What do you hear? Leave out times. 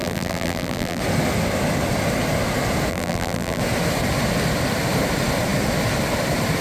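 Steady rushing of a mountain stream and waterfall tumbling over rocks, a continuous roar of water.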